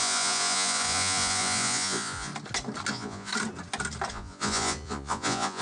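Cordless screwdriver running for about two and a half seconds as it backs out a small screw, then stopping. It is followed by a scatter of sharp plastic clicks and knocks as the soundbar's casing and boards are pulled apart.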